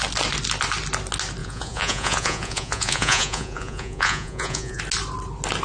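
A packet crinkling and tearing as someone struggles to get it open, with irregular crackles throughout.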